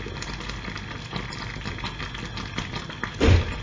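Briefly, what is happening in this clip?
Thick shiro stew simmering in a clay pot: a steady crackle of small bubbles breaking and popping through the paste.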